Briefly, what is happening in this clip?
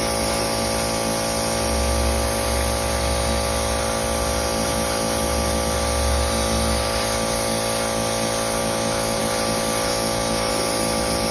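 Fengda FE-136K airbrush hissing steadily as it sprays paint, over the steady hum of its air compressor.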